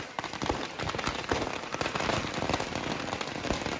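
A dense, rapid string of firecrackers bursting inside a burning Dasara effigy of Ravana, many cracks a second with no pause.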